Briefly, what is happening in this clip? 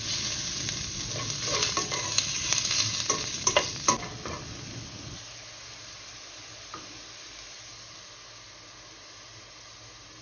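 Sliced onions frying in hot oil in a stainless steel pot.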